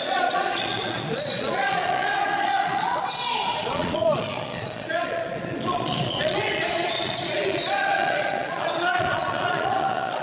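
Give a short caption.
Indoor pickup basketball game in an echoing gym: the ball bouncing on the hardwood floor amid indistinct players' shouts and court noise.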